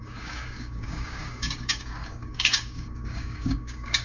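Metal hand tools being handled: a few light, sharp clinks and clicks, scattered over a couple of seconds, above a low steady hum.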